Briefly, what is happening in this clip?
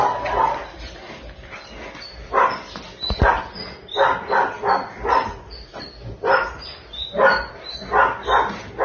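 Two-month-old Belgian Tervuren puppies barking in repeated short barks while play-fighting.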